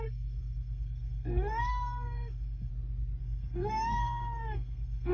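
Domestic cat meowing: a series of drawn-out meows about one every two seconds, each rising then falling in pitch.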